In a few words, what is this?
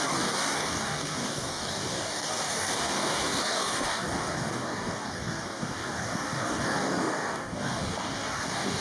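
ocean waves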